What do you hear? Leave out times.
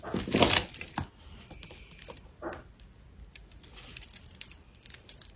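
Jewelry being handled: faint scattered clicks and clinks of small metal pieces and chains.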